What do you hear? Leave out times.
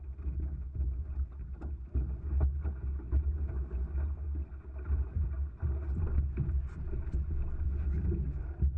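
A Thistle sailing dinghy under way: wind buffeting the cockpit microphone over the rush of water along the hull, with scattered small knocks.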